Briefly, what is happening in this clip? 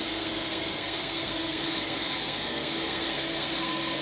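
Polyester POY spinning line machinery running: a steady industrial hum with a constant mid-pitched tone over a broad, airy hiss.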